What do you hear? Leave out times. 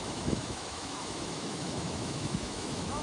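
Small waterfall pouring into a river pool: a steady rush of falling water, with low gusts of wind on the microphone.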